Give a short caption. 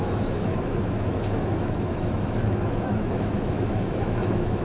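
Steady low drone of the icebreaker sightseeing ship Aurora running through drift ice, heard inside the cabin, with a constant engine hum.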